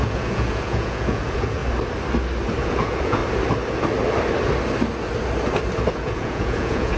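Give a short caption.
Express passenger train running at speed, heard from inside a coach: a steady rumble of wheels on rail.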